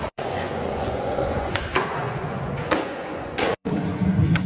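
Skateboard rolling on smooth concrete, the wheels rumbling steadily, with sharp clacks as the tail pops and the board lands during flat-ground tricks, several times. The sound cuts out abruptly twice, briefly each time.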